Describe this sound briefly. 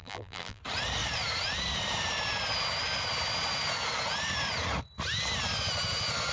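Power drill running under load, cutting a hole for an inspection port in a plastic leach-field chamber.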